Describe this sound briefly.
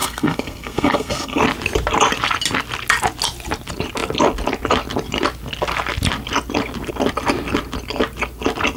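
Close-miked chewing of a mouthful of steamed shellfish: wet mouth sounds with many small clicks and crunches, easing off briefly a few times.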